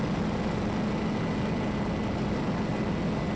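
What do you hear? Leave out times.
Tour helicopter in flight, its engine and rotor noise heard loud and steady from inside the cabin.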